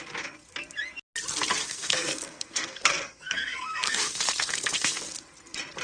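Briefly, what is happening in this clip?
A stream of water pouring and splashing from the spout of a miniature homemade hand pump into a puddle, surging with each stroke of the lever.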